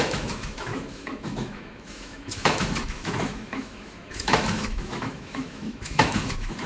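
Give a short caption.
Richpeace surgical mask production machine running.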